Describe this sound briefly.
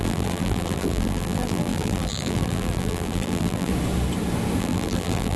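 Steady low mechanical rumble with a constant low hum.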